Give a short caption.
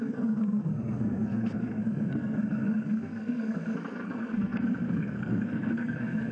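Muffled underwater rumble picked up by a camera underwater on a scuba dive.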